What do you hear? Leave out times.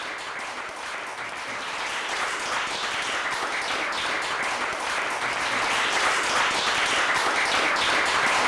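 Audience applauding and clapping, the applause fading in and growing steadily louder.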